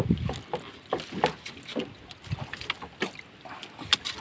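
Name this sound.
boat handling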